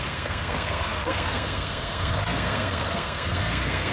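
Toyota Land Cruiser 80-series engine running low and steady as the truck crawls slowly over a rocky dirt trail, swelling slightly a couple of times.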